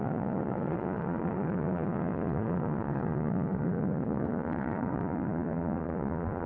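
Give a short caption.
Boeing 727-200's three Pratt & Whitney JT8D low-bypass turbofans roaring at takeoff thrust as the jet climbs away, a steady, deep rumble.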